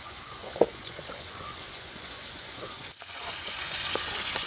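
Spice-coated fish steaks frying in hot coconut oil in a pan over a wood fire: a steady sizzling hiss with a few small pops, growing somewhat louder about three seconds in.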